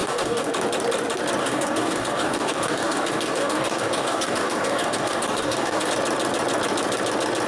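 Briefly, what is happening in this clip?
Janome electric sewing machine stitching a straight quilting seam through fabric and batting, a fast steady run of needle strokes.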